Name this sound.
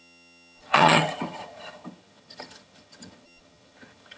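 saucepan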